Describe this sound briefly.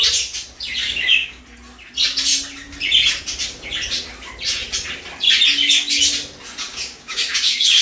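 Several pet budgerigars chattering and chirping in quick, high-pitched bursts that come and go the whole time.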